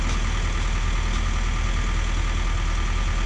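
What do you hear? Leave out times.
Engines of a concrete mixer truck and a Schwing trailer concrete pump running steadily side by side, with a low hum and no pumping strokes heard.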